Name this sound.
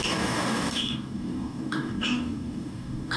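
palette knife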